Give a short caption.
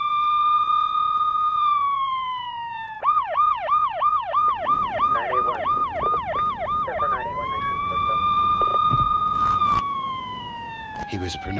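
Ambulance siren: a slow wail that rises, holds and falls.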